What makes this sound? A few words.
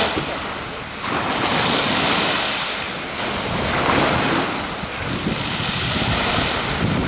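waves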